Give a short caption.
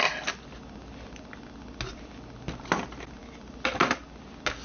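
Small objects clicking and knocking together as a hand rummages through a cluttered kitchen drawer.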